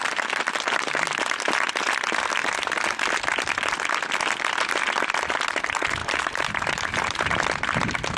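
Crowd applauding: many hands clapping, dense and irregular, steady throughout.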